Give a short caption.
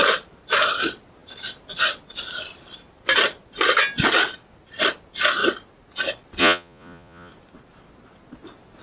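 A steel shovel scraping and digging into the old clay fill on top of a log hut.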